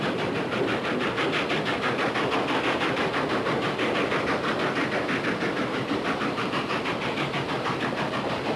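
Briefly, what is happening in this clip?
Steam locomotive running at speed: a steady rush of exhaust chuffs and hiss with a fast, even beat.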